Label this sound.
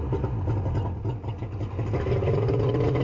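jet ski engine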